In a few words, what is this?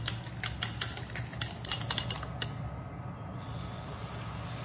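egg beating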